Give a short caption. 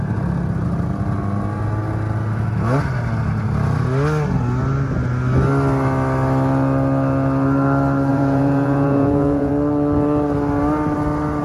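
Snowmobile engine running under way.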